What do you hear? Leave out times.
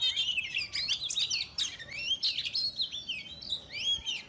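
Female oriental magpie-robin singing a long, fast, unbroken run of varied whistles and chirps.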